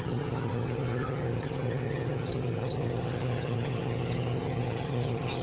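Microwave oven running with a steady hum while it heats a raw egg. There is a brief click near the end.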